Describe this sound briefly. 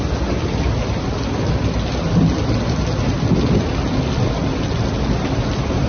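Heavy rain pouring down steadily, with thunder rumbling.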